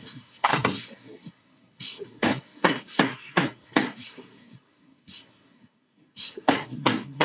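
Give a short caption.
Ball-peen hammer tapping a small punch or part laid on a wooden board, working a pin loose from a Marlin 60 .22 rifle part.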